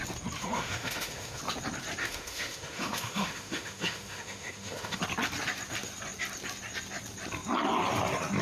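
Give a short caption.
Cocker spaniels panting excitedly as they greet their owner, amid many short clicks and scuffles.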